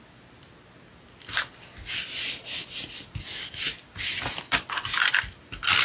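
Paper cardstock being handled: a light tap, then a run of short, irregular papery rustles and rubs.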